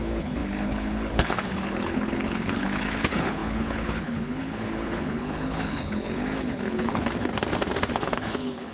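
Twin-turbo Commodore burnout car revving hard on the limiter during a burnout, the engine note rising and falling, with sharp cracks through it and a quick run of cracks near the end. The sound fades out at the very end.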